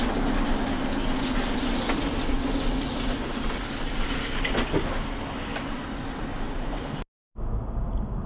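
Steady road and engine noise of a moving vehicle, as picked up by a dash camera inside a car, with a low hum and a few faint ticks. About seven seconds in it drops out briefly, then resumes duller.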